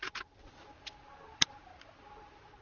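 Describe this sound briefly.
Workbench handling noise: scattered light clicks and taps as a bare circuit board and tweezers are picked up and set down on the bench mat, with a soft rustle later on.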